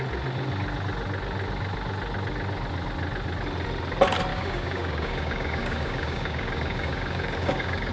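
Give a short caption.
A few scattered metal clinks and knocks from hand tools.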